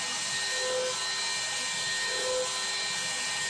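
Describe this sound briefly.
Bosch 1 HP compact router mounted as a CNC spindle, running at steady speed: a high motor whine with a steady hiss.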